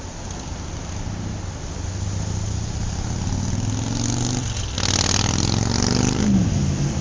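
A motor vehicle engine rising in pitch, then a loud rushing noise for about a second and a half, ending with a short drop in pitch into a steady engine drone.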